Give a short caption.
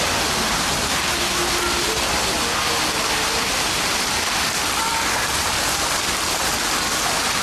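Steady, even outdoor background hiss with no distinct events, only a few faint, brief tones.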